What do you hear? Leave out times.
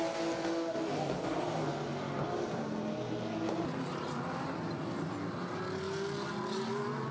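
GT race car engines at racing speed, pitch rising and falling as the drivers accelerate, shift and brake.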